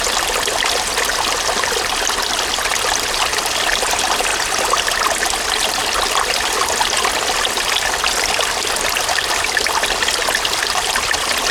Soundscapes > Nature
MGRec-04 BROOKE - TRICKLING MS CHARLEVOIX
Small stream in Charlevoix, Quebec, Canada. RSM-191, SoundDevice 722.